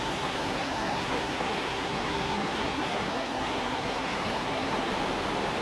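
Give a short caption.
A run of sharp, irregular clicks over a faint high chirring.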